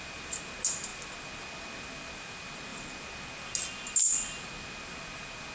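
Two brief, sharp clicks of small hard craft tools being handled against the worktop, about a second in and again near four seconds in, the second the louder, over a steady faint hiss.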